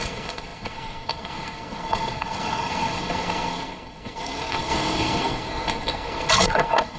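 Someone pushing through dense undergrowth, leaves and stems rustling and brushing. About six seconds in there is a brief loud cluster of three or four sharp cracks.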